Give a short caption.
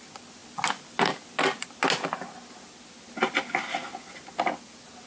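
Sharp plastic clicks and taps of toy figurines being picked up and set down on a hard plastic playset.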